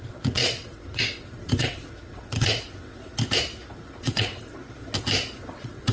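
Knife slicing spiny gourd (kantola) on a wooden cutting board, a sharp tap each time the blade goes through onto the board, about one cut a second.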